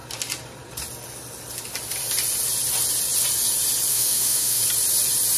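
Butter sizzling in a hot enameled cast-iron Dutch oven, a steady hiss that starts about one and a half seconds in, after a few light clicks of the utensil against the pot.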